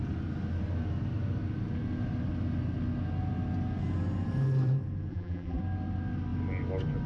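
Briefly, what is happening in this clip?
Caterpillar 994 wheel loader's V16 diesel engine heard from inside the cab, running under load and revving up and down while the machine works, with a few short knocks.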